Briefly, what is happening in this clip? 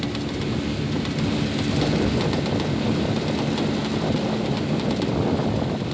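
A small boat's motor running steadily under way, with wind buffeting the microphone and water rushing and splashing along the hull.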